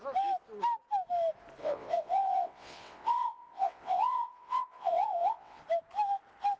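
A person whistling a quick, busy run of short notes that slide up and down in pitch, with a couple of longer wavering notes in the middle.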